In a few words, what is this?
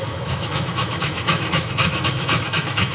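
grater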